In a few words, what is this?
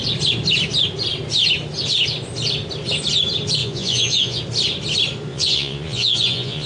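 sparrow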